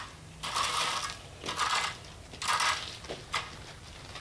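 A rake dragging through loose gravel in repeated strokes, a crunchy scrape roughly every second, about five in all, dying away near the end.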